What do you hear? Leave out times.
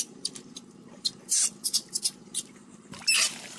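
Water splashing in several short, loud bursts over a low steady hum.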